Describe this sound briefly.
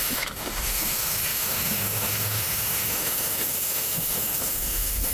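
Spray paint hissing onto a concrete-block wall in long sprays that cut off sharply a few times.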